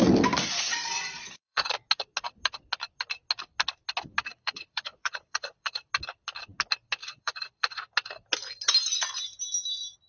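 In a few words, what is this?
breaking bottle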